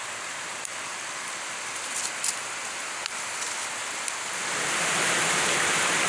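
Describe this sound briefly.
Several sharp snaps of thin branches being broken by hand.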